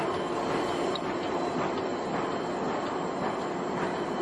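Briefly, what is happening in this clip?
Automatic non-woven cap making machine running: a steady mechanical noise with faint whining tones.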